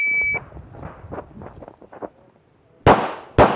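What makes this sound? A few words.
pistol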